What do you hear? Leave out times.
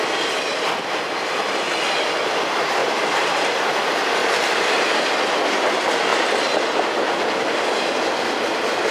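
Intermodal freight train of trailer-laden flatcars rolling past close by: a loud, steady rush of steel wheels on rail, with faint high-pitched wheel squeal now and then.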